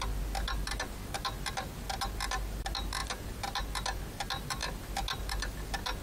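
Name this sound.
clock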